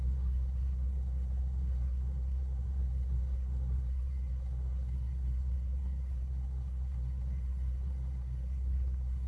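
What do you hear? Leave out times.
A loud, steady low hum made of several stacked tones that does not change in pitch or level.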